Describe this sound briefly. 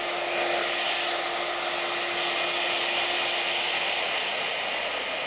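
iTeraCare handheld terahertz wand running, its built-in fan whirring steadily with a constant hum.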